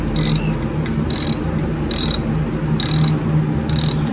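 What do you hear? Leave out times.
Socket ratchet on an extension and swivel, worked back and forth in short quarter-turn strokes to turn a bolt.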